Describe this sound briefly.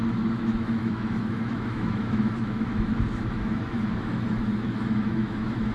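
Steady low mechanical hum with one constant tone, unchanging throughout; no gunshots.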